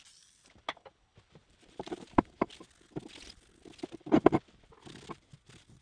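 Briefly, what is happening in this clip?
Irregular knocks and clicks as a heavy steel milling-machine spindle is handled on a workbench.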